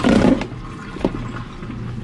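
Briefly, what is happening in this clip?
A wooden spoon scraping and clicking in a skillet of vegetables.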